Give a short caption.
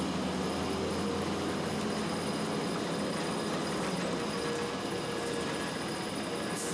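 Blue Bird CS transit bus's Cummins ISC straight-six diesel running, heard from inside the bus.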